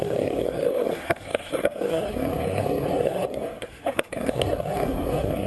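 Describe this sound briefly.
Skateboard wheels rolling on smooth concrete in a skatepark bowl, a loud steady rumble. It is broken by a few short lulls and sharp clacks of the board.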